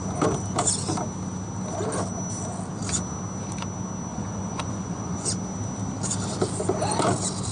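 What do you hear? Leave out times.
A 1/10-scale RC crawler truck's electric drive whines at low speed as it climbs over rocks. A thin, steady high whine cuts in and out, over a low hum, with scattered sharp clacks and rattles of the tyres and chassis against the stones.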